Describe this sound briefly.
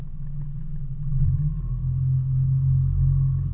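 Boat's outboard motor running at low speed with a steady rumble, plus a few light knocks.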